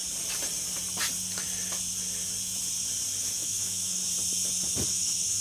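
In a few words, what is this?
cicada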